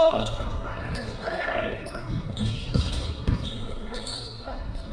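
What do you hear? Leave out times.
Basketball bouncing on a hardwood gym floor during live play, with players' and spectators' voices in a large gym.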